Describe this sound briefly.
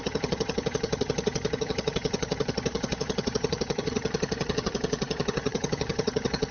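Whippet 10cc model engine (Edgar T. Westbury design, built from the casting kit) running steadily, with a rapid, even firing beat.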